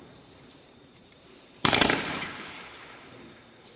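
A 1.2-inch Yellow Tail Roman candle firing one shot about two seconds in: a sharp report made of a few quick cracks, then a hiss that fades over about a second as the yellow-tailed star climbs.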